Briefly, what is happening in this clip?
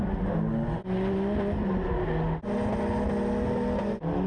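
Nissan 240SX drift car's engine heard from inside the cockpit. It revs high and wavers through a drift.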